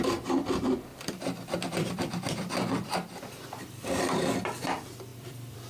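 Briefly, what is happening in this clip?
Steel chisel scraping the wooden box of an old coffee grinder in short, uneven strokes.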